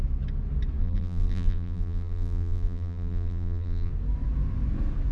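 Car engine and road noise heard from inside the cabin as the car drives along: a steady low rumble, with the engine note drifting slightly higher in the second half.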